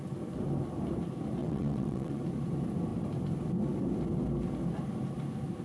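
Thunder rumbling, a low rolling sound that swells to its loudest about three and a half seconds in and then eases off.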